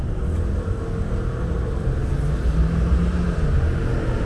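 Steady low rumble of city street traffic, with a faint engine-like hum rising a little in the middle.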